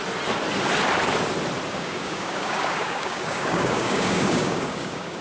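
Small waves washing against shoreline rocks, with wind. The wash swells about half a second in and again around three and a half seconds in.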